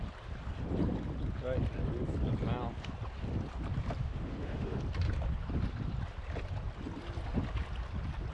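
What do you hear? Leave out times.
Strong gusting wind buffeting the microphone, a loud low rumble that swells and eases with each gust.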